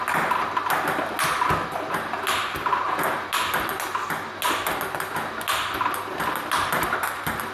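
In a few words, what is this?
table tennis ball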